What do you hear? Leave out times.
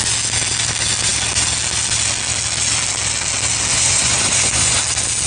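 Stick (shielded metal arc) welding with 1/8-inch 7018 rod at about 115 amps: a steady crackling sizzle from the arc as a stringer cap pass is run on small-diameter pipe.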